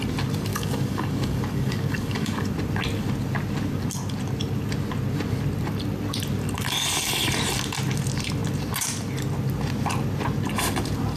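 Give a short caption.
Close-miked eating of whole marinated shrimp: scattered bites, shell crunches and wet chewing and sucking, over a steady low hum.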